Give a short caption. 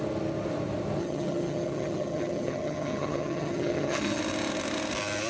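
Several MotoGP racing motorcycle engines revving loudly on the starting grid, their pitch rising and falling as the bikes pull away.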